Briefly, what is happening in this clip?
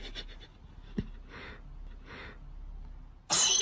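A small poodle howling.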